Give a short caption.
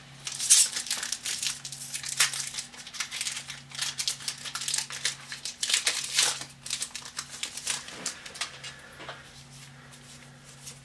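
Foil Magic.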